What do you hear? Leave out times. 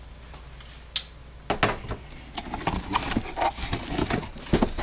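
A cardboard box being opened by hand: its flaps are pulled open and the box is tipped over. There are scattered knocks and scrapes of cardboard.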